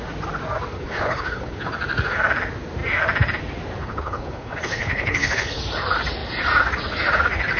Some frogs as I recorded them on Sunday the 3rd of April 2022 at the park of Athalassa in Nicosia, Cyprus.
Some voices can be heard at the background, such as children playing etc.
Recorded with the iphone xs and the just press record app.
afternoon, Spring, ambient-sound, Cyprus, park, field-recording